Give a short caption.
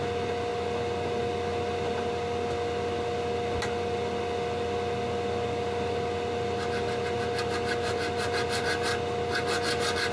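A small hand saw scraping back and forth across a clear polycarbonate tube, scoring a shallow groove as the tube is turned. The quick, even strokes start faintly and grow stronger, in runs with short pauses.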